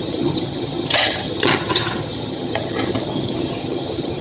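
Cumin seeds sizzling and spluttering in hot oil in a kadai, a steady low fizz with two sharper pops a little over a second in.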